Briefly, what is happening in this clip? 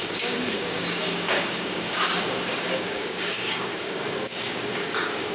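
Cutlery clinking against a plate while eating, a handful of scattered sharp clinks over steady room noise.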